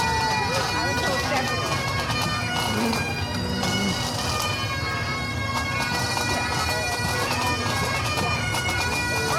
Street Pipes, Greater Heights, Houston, TX, USA - Street Pipes (BCP&D)
Bayou City Pipes and Drums passing our shady spot during the Lindale Park Fourth of July Parade.
Sony PCM D50
Texas, United States of America